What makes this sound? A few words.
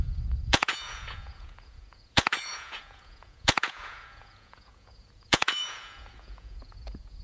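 gunshots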